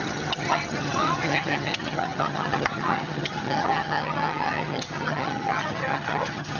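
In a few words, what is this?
hacky sack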